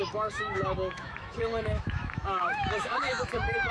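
Indistinct chatter of several people talking over one another, with no single clear speaker.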